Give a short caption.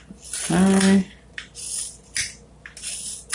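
Carving knife slicing shavings from a green cherry spoon blank.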